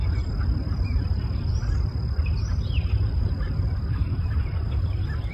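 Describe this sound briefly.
Rural outdoor ambience: a steady low rumble of wind on the microphone, with scattered short bird chirps and a thin, steady high-pitched tone throughout.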